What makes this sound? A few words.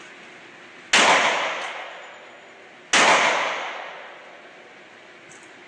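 handgun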